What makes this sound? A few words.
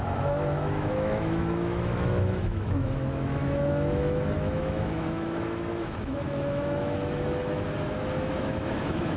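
car engine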